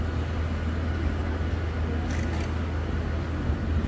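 Steady low drone of a working crane's engine, running evenly with no change in pitch.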